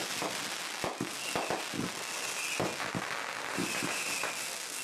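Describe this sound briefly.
Aerial firework shells going off in quick succession: many sharp bangs as shells launch and burst, over continuous crackling.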